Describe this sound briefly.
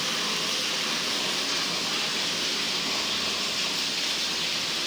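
Steady rain falling, an even hiss with no breaks or pauses.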